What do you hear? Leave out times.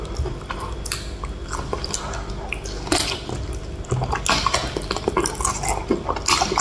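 A person chewing and biting a piece of cow leg and mouthfuls of rice, with many short mouth clicks throughout.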